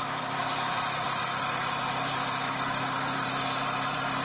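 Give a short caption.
Scania R580's V8 diesel with a straight-through exhaust running at a steady, unchanging pitch, a loud even drone heard from inside the cab while driving.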